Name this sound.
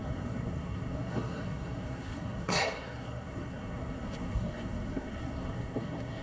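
cough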